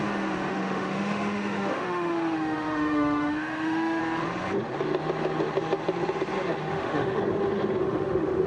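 Countertop blender motor running at high speed, pureeing chopped bell and hot peppers. Its pitch sags and recovers a few times as a wooden spoon pushes the peppers down into the blades.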